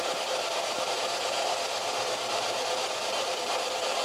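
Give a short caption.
Steady background hiss with a faint steady hum and no distinct events: quiet attic room tone under the recording's own noise.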